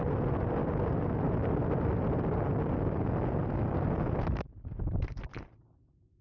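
Loud, steady rushing wind noise on the microphone that cuts off sharply about four and a half seconds in, followed by a few short bursts of noise and then a fade to near silence.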